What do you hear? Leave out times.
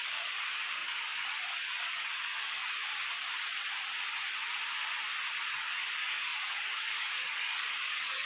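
Waterfall spilling down a rock cliff: a steady rushing hiss of falling water.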